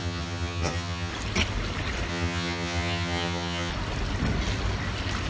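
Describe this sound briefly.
Steady running and splashing of water from a public fountain, with a few faint clicks.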